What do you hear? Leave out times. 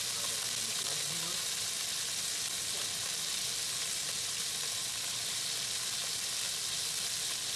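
Chunks of meat searing in hot fat in a pan, with a steady sizzle: the meat is being browned to seal in its juices before it is stewed.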